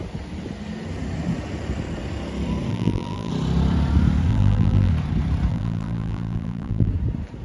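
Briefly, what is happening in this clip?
A car passing on the street alongside.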